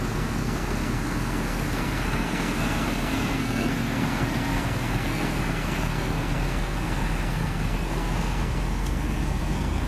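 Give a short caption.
Heavy diesel trucks of a tank-transporter convoy driving past close by, their engines running loud and steady.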